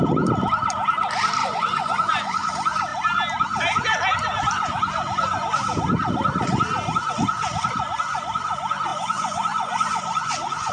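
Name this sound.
siren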